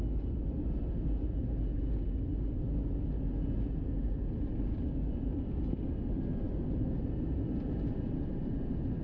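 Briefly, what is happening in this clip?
Airbus A321-200 jet engines at takeoff power heard from inside the cabin: a loud steady roar through the takeoff run and climb-out.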